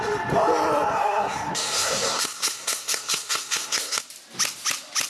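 Airsoft gun fired in a rapid string of about fifteen sharp shots, five or six a second, starting a little under two and a half seconds in. Before the shots, voices are shouting.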